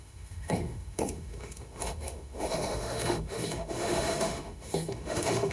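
Wooden marking gauge drawn along the edge of a timber blank, its pin scribing a line while the stock rubs against the face edge: a faint, steady scraping of wood on wood. A single sharp knock about half a second in.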